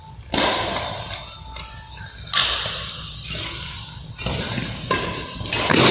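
Badminton rackets striking a shuttlecock in a rally, four sharp hits echoing in a large hall: about half a second in, about two and a half seconds in, then two close together near the end, the first of those the loudest.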